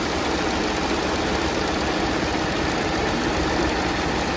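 Fifteen-needle commercial embroidery machine running, stitching at high speed: a fast, even stitching rattle over a steady hum.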